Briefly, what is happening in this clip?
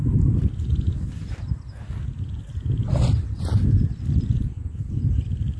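Wind buffeting the microphone: an uneven low rumble that rises and falls.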